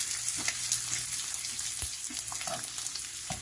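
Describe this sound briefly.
Pepperoni slices sizzling as they fry crisp in a frying pan, with a few light clicks of metal tongs against the pan as the slices are turned.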